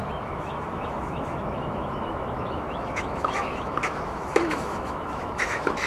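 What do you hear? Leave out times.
Tennis rally on a clay court.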